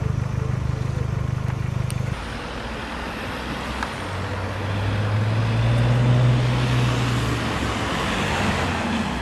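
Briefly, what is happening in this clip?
A car engine running with a steady low throb.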